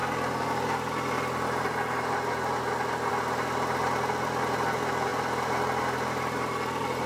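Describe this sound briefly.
Mitsubishi 4G63 turbo four-cylinder idling, with a constant grinding from the belt side that rises with revs. It is the sound of a worn accessory pulley bearing, which the owner later traced to the water pump and alternator bearings.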